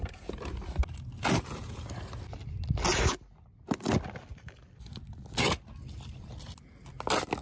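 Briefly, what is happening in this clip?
Plastic sheeting and painter's tape being ripped off a fiberglass hull patch.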